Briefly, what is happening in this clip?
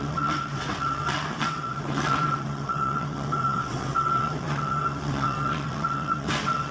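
Volvo EW145B wheeled excavator's diesel engine running while digging, with its warning alarm giving evenly spaced beeps throughout. Scattered clunks of the bucket working soil and stones.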